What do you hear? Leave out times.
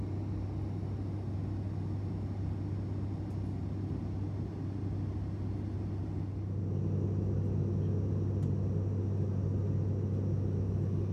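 Steady drone of an ATR 72-600's turboprop engines and propellers heard inside the cabin in flight.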